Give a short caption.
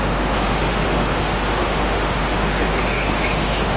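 Steady rushing of flowing stream water, unchanging throughout, with a few faint high chirps.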